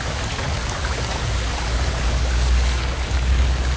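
Water pouring and running steadily, an even rushing wash with a low hum underneath that grows a little stronger about halfway through.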